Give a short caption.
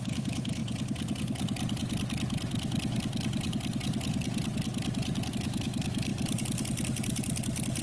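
Car engines running at low speed as show cars drive slowly past.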